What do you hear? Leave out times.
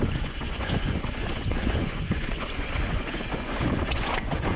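Mountain bike riding fast down a rooty forest singletrack: continuous tyre and trail rumble.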